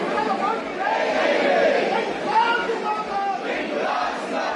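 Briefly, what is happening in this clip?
A large crowd, mostly women, with many voices raised and shouting at once in a dense clamour.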